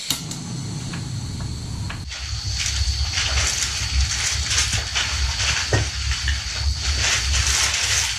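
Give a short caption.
Rustling gear.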